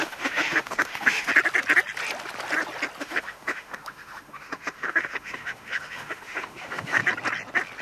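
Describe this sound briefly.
Mallard quacking in a dense run of short, rapid calls.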